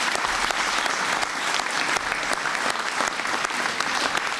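Audience applauding: many hands clapping together in a dense, even patter.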